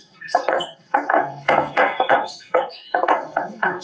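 Hands kneading soft yeast dough on a flour-dusted board: a repeated pressing, slapping stroke about three times a second, with sharp metallic clinks from bangles striking as the hands push down.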